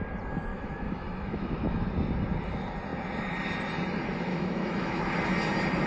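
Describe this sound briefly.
Airbus A319 jet airliner arriving to land.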